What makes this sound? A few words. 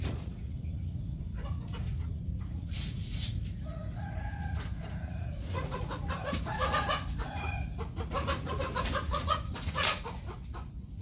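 rooster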